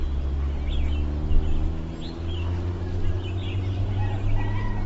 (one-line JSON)
{"title": "Chemin Lisiere de la Foret, Réunion - 20181116 150328 lg78rurv1953 chemin lisière de la foret AMBIANCE SONORE CILAOS", "date": "2018-11-16 15:03:00", "description": "Enregistrement sonore.Quartier du Matarum, CILAOS Réunion. On a ici La Réunion des oiseaux de la forêt avec ceux des jardins, le bull bull de la Réunion (merle-pei) avec le bull bull orphée (merle-maurice, celui qui domine), plus les autres oiseaux tels le cardinal, la tourterelle malgache, les oiseaux blancs et oiseaux verts, les tec tec, au loin, des martins, des becs roses, avec un peu de coq et de chiens, et de la voiture tuning. Par rapport aux années 1990 même saison, cette ambiance sonore s'est considérablement appauvrie en grillons diurnes. Il ya des abeilles. On n'entend pas vraiment de moineaux.", "latitude": "-21.13", "longitude": "55.48", "altitude": "1318", "timezone": "GMT+1"}